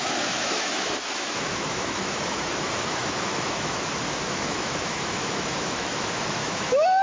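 Steady rush of a mountain stream spilling over a small waterfall into a pool. Near the end a person's voice gives one short, loud call that rises and falls in pitch.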